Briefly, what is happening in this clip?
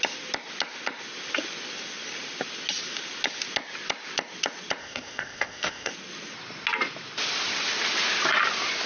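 A blade chopping wooden sticks to points on a wooden chopping block.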